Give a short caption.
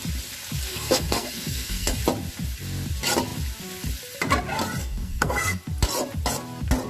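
Sliced onions sizzling in hot oil in an aluminium kadhai as a spatula stirs them.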